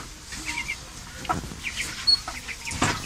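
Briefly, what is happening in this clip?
A flock of young ducks peeping while they feed, faint short high calls in quick runs of three or four.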